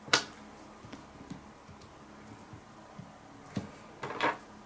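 K'nex plastic rods and connectors clicking as they are handled and snapped together: one sharp click shortly after the start, then a few more near the end.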